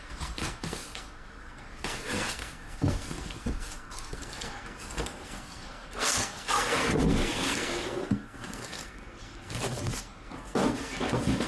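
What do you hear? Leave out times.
Cardboard shipping case being opened and its sealed hobby boxes lifted out and set down.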